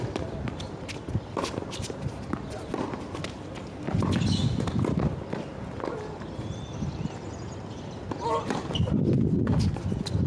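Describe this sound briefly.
Tennis balls struck with racquets, sharp pops traded back and forth in rallies, with bounces on a hard court.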